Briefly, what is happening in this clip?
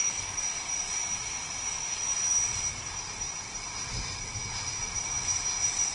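F/A-18 jet engines running on a carrier flight deck, a steady high whine over a low rumble.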